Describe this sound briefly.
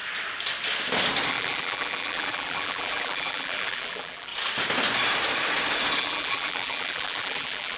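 Chain-link wire crimping machine running with a fast metallic clatter, with crimped wire pieces clinking against each other. The clatter breaks off briefly and starts again a few times.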